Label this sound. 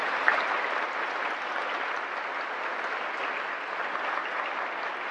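audience applause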